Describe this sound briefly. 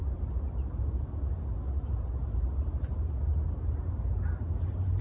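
A steady low rumble on the microphone, with a few faint croaks from a frog now and then.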